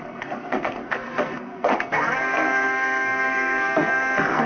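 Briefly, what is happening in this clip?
Canon all-in-one inkjet printer's mechanism running: scattered clicks and a short whir.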